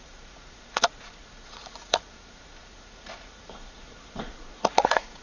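Sharp switching clicks as a Hunter Studio Series ceiling fan is turned on by remote control: a close pair about half a second in, one louder click a second later, and a quick run of three or four near the end. The fan itself is barely heard.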